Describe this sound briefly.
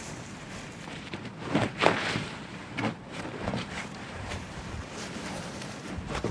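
Boots crunching and scuffing on frozen snow and the concrete hatch rim, with clothing rustling, as a person climbs down into a bunker's emergency-exit shaft.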